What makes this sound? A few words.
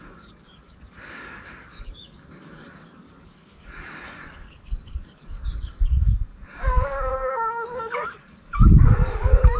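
hound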